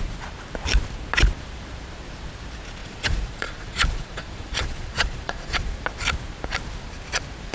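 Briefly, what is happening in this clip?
Scandi-ground O1 tool-steel bushcraft knife (LT Wright GNS) making power cuts into a stick, carving it to a point.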